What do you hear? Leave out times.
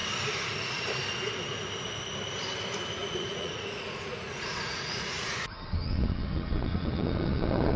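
High-pitched whine of several 1:10 electric RC car motors, the pitch gliding up and down as the cars accelerate and slow around the track.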